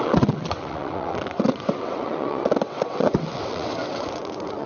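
Aerial firework shells bursting overhead: clusters of sharp bangs about four times in the first three and a half seconds, over a steady rush of noise.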